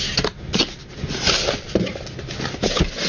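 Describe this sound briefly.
A cardboard box being slid and lifted out of a larger cardboard box: several passes of cardboard scraping and rubbing against cardboard, with a few light knocks in between.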